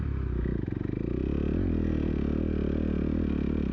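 Kawasaki KX250F four-stroke single-cylinder motocross engine running under load on a trail ride, its revs rising and falling with the throttle.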